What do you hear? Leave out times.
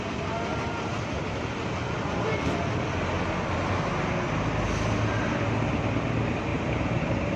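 Large diesel bus engine running as the bus pulls past.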